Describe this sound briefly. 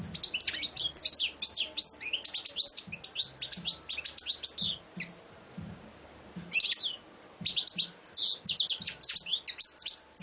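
European goldfinch singing.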